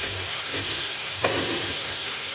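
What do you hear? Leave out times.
Tomato-based curry masala with potatoes and carrots sizzling steadily in a steel pan.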